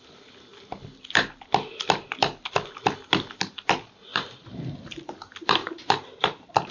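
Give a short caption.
Metal spoon clinking against a glass bowl while stirring, in quick runs of sharp clicks.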